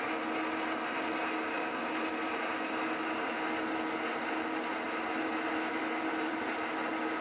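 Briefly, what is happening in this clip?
Vertical milling machine switched on and running steadily, its spindle motor and gear drive giving a constant whine, while a small drill bit is fed into a steel-looking motorcycle front axle.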